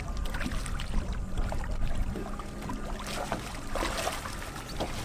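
A juvenile lemon shark thrashing and splashing at the water's surface as it is scooped into a landing net. The splashing is loudest a little past halfway, over a steady low rumble.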